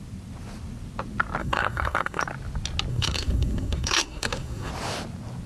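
A quick run of sharp metallic clicks and clinks over about three seconds, the sound of a bolt-action rifle and its cartridges being handled: the bolt worked, rounds clinking. A short rustle follows near the end.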